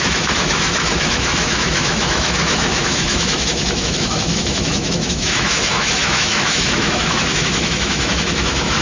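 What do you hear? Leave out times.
Hands scrubbing shampoo lather through hair and scalp.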